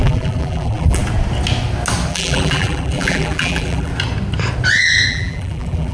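Black-capped lory working a clear plastic foraging tumbler: a couple of low knocks, then scratchy rustling and clicking as it pecks and pulls at the toy. About four and a half seconds in, the lory gives one short rising squawk.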